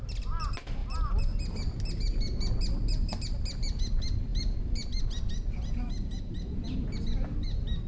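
Small birds chirping rapidly and continuously in quick, high, arching notes, thinning out in the second half, over a constant low rumble. A sharp click sounds just under half a second in.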